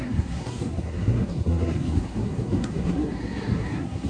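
Low, uneven rumbling room noise with a few faint clicks and knocks, like microphone handling, in a lull between speakers.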